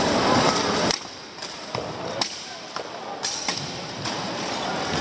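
Weapons striking steel armour and shields in a buhurt melee: a string of sharp, irregular clanging hits, the loudest about five seconds in, over crowd shouting that is loudest in the first second.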